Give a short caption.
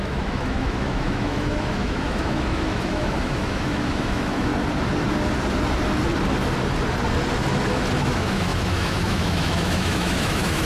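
City street traffic noise, steady and slowly growing louder.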